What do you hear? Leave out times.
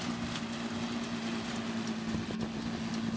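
Tractor engines working steadily under load, driving a trailed Mengele forage harvester as it picks up and chops grass for silage and blows it into a trailer. The sound is a steady engine drone with a broad rushing noise over it.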